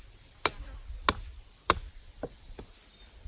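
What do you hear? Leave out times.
An axe chopping and hewing wood.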